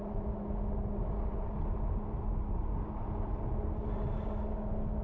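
Ariel Rider Grizzly electric bike cruising at about 18 mph: a steady, even-pitched hum from the drivetrain and tyres on asphalt, over a low wind rumble on the microphone.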